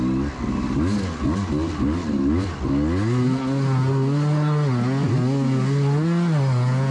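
Dirt bike engine blipping the throttle in short, uneven revs. From about two and a half seconds in it is held at steady high revs, with the pitch wavering slightly.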